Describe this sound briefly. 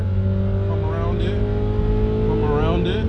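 Honda Civic Si's 2.0-litre K20 four-cylinder engine droning steadily while cruising, heard inside the cabin.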